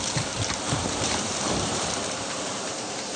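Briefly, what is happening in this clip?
Vacuum cleaner running with a steady whine, its bare hose end sucking up a pile of lint, coins and small hard debris from carpet, which rattle and crackle as they go up the hose.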